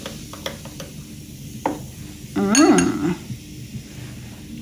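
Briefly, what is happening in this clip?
Metal straw stirring drinks in cut-glass tumblers, with faint scattered clinks against the glass.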